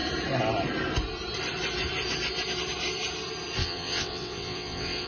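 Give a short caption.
Upholstery extraction machine running steadily: its vacuum motor hums and hisses while cleaning solution is sprayed onto a fabric car seat and sucked back out, with a few light knocks of the tool against the seat.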